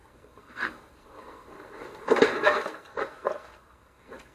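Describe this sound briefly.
Cardboard model-kit box being handled and set down on a cutting mat: a series of short knocks and scrapes.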